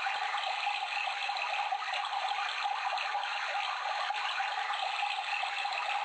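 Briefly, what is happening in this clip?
Built-in nature-sound tracks of a colour-changing sphere alarm clock, played through its small speaker.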